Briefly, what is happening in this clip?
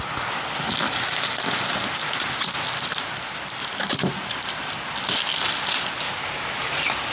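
Plastic film wrap and packing tape crinkling and crackling as they are peeled and pulled off a wrapped container, with many scattered sharp clicks.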